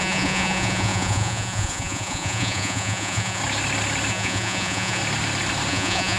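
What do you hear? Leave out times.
Vehicle engine idling on the road.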